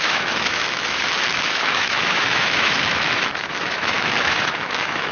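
Steady hiss like falling rain, with faint fine patter through it.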